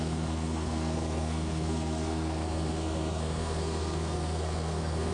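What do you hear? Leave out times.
Maule MX-7's engine and propeller running hard through the takeoff roll and climb, heard from inside the cabin as a loud, steady drone.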